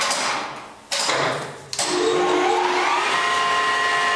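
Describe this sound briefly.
A Promax 26" x 120" engine lathe running with a steady whine of several tones.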